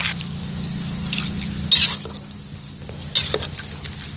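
A metal ladle stirring chopped vegetables in an aluminium pot, scraping and clinking against the pot's side in several sharp strokes.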